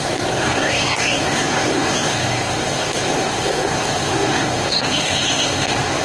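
Soft foam squishy toy, a slow-rising iBloom penguin, being squeezed and pressed by fingers: quiet handling with a few sharp isolated clicks and some faint high squeaky glides about a second in.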